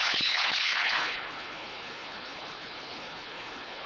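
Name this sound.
gunshot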